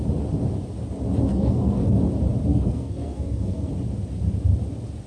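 Thunder rumbling: a long, low roll that swells and ebbs in waves, dying down near the end.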